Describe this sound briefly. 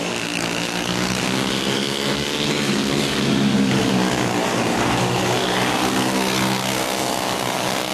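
Alcohol-burning dirt-oval racing karts' small single-cylinder engines running flat out.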